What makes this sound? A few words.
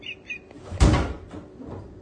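fart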